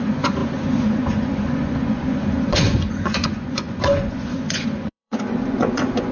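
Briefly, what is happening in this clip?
Hand tools, a ratchet and wrenches, clicking and clinking against the bolts of an Integra's rear suspension as the trailing arm is unbolted. The sound comes in short stretches broken by abrupt cuts, over a steady low hum.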